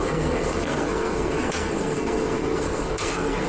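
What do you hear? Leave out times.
A steel spoon clicking and scraping lightly against metal idli-stand plates as steamed idlis are scooped out: a handful of scattered small clinks over a faint steady hum.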